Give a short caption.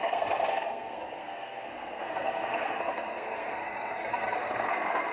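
Model-railway DCC sound decoder playing a Class 37 diesel's English Electric engine under power, the thrash of the engine beat with a turbocharger whine over it. It comes from the small onboard speaker of an OO-gauge Bachmann Class 37 model as it hauls its train past.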